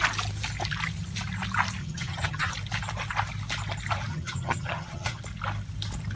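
Footsteps swishing and squelching through tall, wet grass in a waterlogged field: a run of irregular short rustles and splashy crackles, over a steady low hum.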